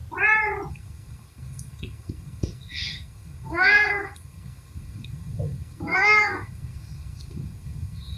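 A cat meowing three times, about two and a half seconds apart, each meow rising and then falling in pitch.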